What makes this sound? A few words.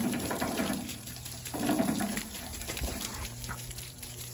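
water splashing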